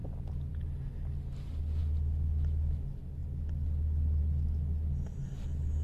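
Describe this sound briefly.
The 2017 Ram 1500's 3.6-litre Pentastar V6 idling steadily, a low, even rumble.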